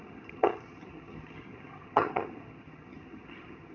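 Glass and metal parts of a siphon coffee maker clinking as its glass bowl of coffee is handled: one sharp clink about half a second in, then two quick ones just after two seconds.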